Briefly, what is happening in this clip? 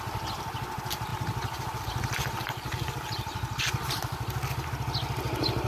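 Small motorcycle engine running with a steady low putter that grows gradually louder, with a few light clicks over it.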